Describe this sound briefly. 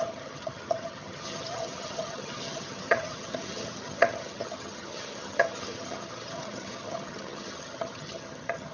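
Ginger garlic paste sautéing in hot oil in a non-stick wok, sizzling steadily while a spoon stirs it and knocks against the pan with short ringing taps.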